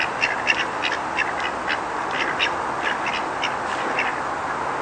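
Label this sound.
duck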